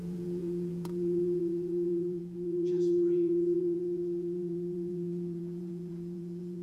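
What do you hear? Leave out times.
Frosted quartz crystal singing bowls ringing together in several steady, overlapping tones.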